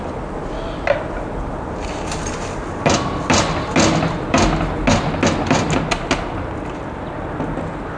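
A red plastic bucket knocked upside down against the rim of a sunken bin, emptying it out: about ten sharp knocks over three seconds, coming quicker towards the end, after a single knock a second and a half earlier.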